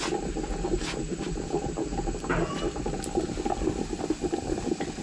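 Firewood burning in a mud cooking stove, crackling with small irregular pops and clicks.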